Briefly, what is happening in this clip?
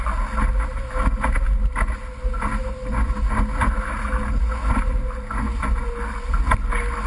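D-One sailing dinghy under way, heard from a camera on its bowsprit: wind buffets the microphone with a heavy low rumble while water rushes past the hull, with frequent short knocks and splashes.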